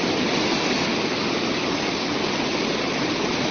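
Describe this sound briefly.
Waterfall pouring onto a beach: a steady rush of falling and splashing water.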